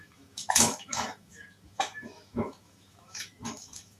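Clear-glue slime squelching and popping as it is stretched and squeezed by hand: a string of short, irregular wet clicks and snaps, faint overall.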